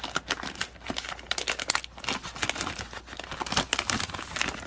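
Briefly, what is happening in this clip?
Thin white plastic wrapping crinkling and rustling as hands pull it open around a drone, with dense, irregular crackles throughout.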